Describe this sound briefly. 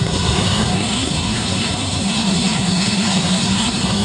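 XP2 quadcopter's electric motors and propellers running in flight, heard from on board: a steady buzzing hum whose pitch wavers slightly as the craft manoeuvres.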